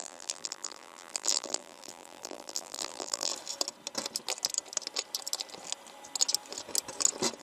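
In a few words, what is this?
underwater clicking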